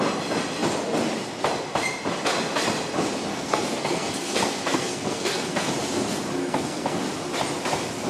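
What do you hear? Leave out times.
Electric train rolling past close by, steady rolling noise with a rapid clickety-clack of wheels over rail joints, loud for most of the time. It drops off abruptly to the quieter, steady rumble of another train moving slowly on the tracks.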